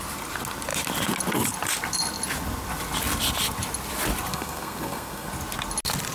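A cat tearing and chewing blades of cat grass from a pot: a run of irregular, crisp crunching clicks.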